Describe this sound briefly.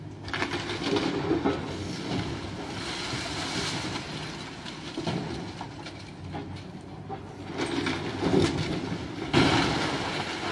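Building demolition.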